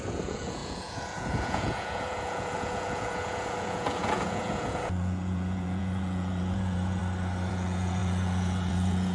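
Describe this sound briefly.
An engine running steadily with a low, even hum.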